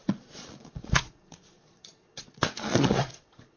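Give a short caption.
Cardboard master case of trading-card boxes being opened and handled.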